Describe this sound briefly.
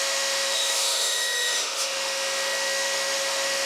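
Benchtop table saw running with a steady motor whine, its blade cutting through a length of cane.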